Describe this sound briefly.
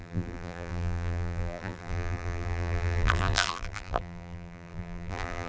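Car tyre rolling slowly over plastic toys on asphalt, with a low engine rumble and sharp cracks of plastic breaking.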